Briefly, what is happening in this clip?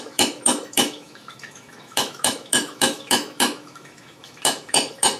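Wooden-handled hammer tapping a steel socket to drive a new oil seal into its bore in a Suzuki FZ50 engine crankcase.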